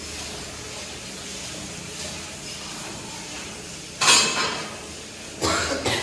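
Sharp metallic clanks: one about four seconds in and two close together near the end, over a steady low hum.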